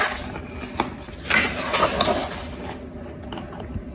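A page of a large hardcover picture book being turned: paper rustling and sliding, with a sharp tap of the page just under one and a half seconds in.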